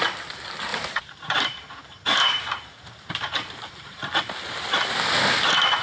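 Long-poled oil palm harvesting sickle cutting into a frond at the palm's crown: a series of irregular pulling, rasping cuts. The two loudest strokes, about two seconds in and near the end, carry a short ring.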